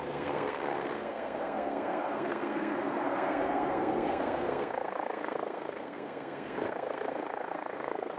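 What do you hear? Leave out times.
Helicopter in flight, heard from inside the cabin.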